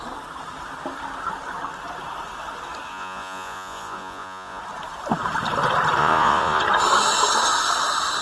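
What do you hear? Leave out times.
A scuba diver breathing through a regulator underwater.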